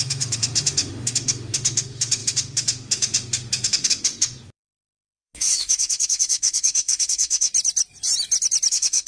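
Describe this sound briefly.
Recorded songbird calls for tutoring caged songbirds: rows of sharp, high, rapidly repeated notes.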